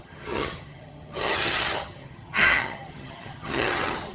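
A woman breathing hard from exertion during a bodyweight exercise: about four loud breaths in and out, roughly one a second, the strongest about one and a half seconds in.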